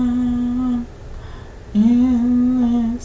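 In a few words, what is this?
humming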